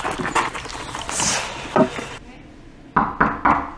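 Outdoor scuffing and movement, a single sharp thump about two seconds in, then, in a quiet room, three quick knocks on a door.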